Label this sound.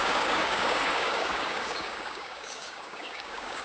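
water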